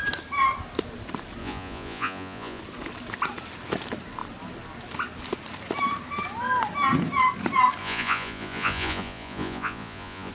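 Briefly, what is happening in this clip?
An animal calling in short pitched chirps, in two clusters.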